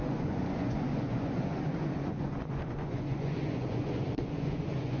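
Steady low drone of a ship's machinery, with wind on the microphone.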